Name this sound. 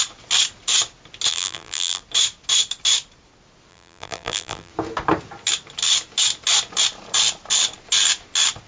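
ratchet wrench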